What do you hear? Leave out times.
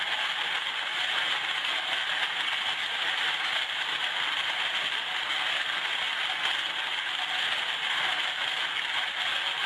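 Lyman Cyclone rotary tumbler running wet. Its drum turns a load of .223 brass cases with stainless steel pin media and water, making a steady, loud rattle of brass and pins tumbling.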